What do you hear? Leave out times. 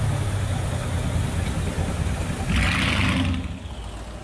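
Performance-car engines heard up close in a string of short clips. First a Brabus 850 6.0 biturbo V8 runs at low revs.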